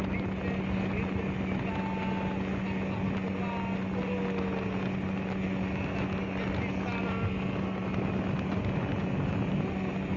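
Speedboat engine running at a steady high speed, a constant drone under the rush of wind and of water spraying off the hull as it planes across the water.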